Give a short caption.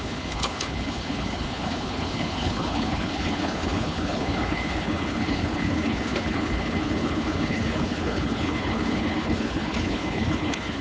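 Steady machine hum with a faint high whine, broken by a handful of sharp clicks and knocks as plastic and metal parts inside an Epson printer are handled.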